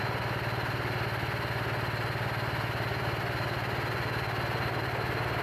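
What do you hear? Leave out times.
Portable band sawmill's engine running steadily under load as the saw head moves along the rails and the band blade cuts through a log.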